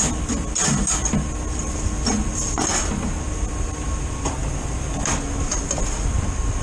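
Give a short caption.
Handling noise while a wire cage trap is baited and set: scattered sharp clicks and light knocks.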